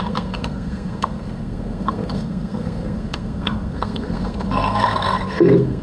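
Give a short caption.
3D-printed plastic spinning top parts being twisted by hand.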